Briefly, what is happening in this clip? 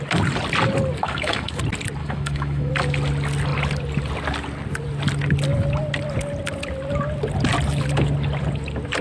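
Scattered light knocks and clicks of longline fishing line and hooks being handled in a wooden outrigger boat, with a faint low hum that comes and goes.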